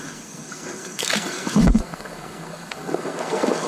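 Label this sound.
water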